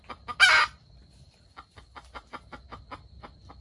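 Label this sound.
junglefowl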